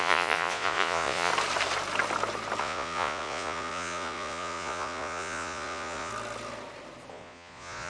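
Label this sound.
backhoe loader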